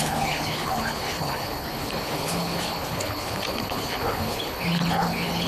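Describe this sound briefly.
Outdoor garden ambience: a steady high insect trill with scattered faint bird chirps.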